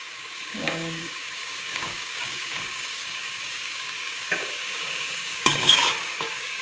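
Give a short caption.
Slotted metal spoon scraping and clattering against a metal pot while stirring chicken pieces with tomato paste and spices, over a steady sizzle of frying.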